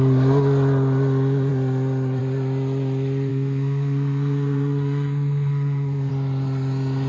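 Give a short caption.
Can-Am Maverick X3 side-by-side's turbocharged three-cylinder engine held at high, steady revs as the machine slides around on studded tyres on lake ice.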